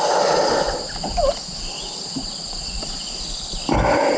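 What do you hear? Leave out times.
Scattered knocks, thuds and rustles from handling the landing net in a small boat, over a steady high drone of insects.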